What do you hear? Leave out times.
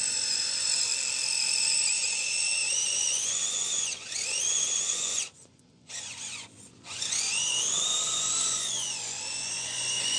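RC scale crawler's electric motor and geared drivetrain whining as it climbs, its pitch rising and falling with the throttle and growing louder as the truck comes close.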